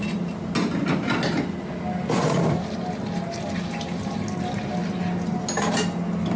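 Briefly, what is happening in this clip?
Tap water running steadily into a kitchen sink while plates and dishes are rinsed by hand. Scattered clinks and clatters of dishes knock together.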